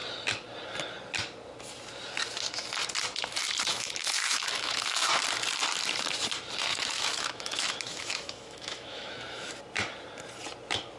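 Foil wrapper of a Panini hockey card pack crinkling as it is torn open and pulled apart. The crinkling is loudest in the middle, with a few short sharp clicks from the cards being handled near the start and near the end.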